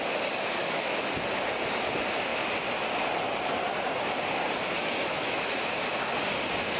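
Typhoon wind and heavy wind-driven rain: a loud, steady rush of rain and gusting wind.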